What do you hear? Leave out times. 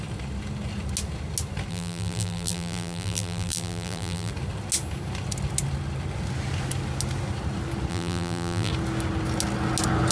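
Frozen water in a pot heated by an alcohol stove, the ice giving sharp irregular cracks and pops as it warms, about eight in all.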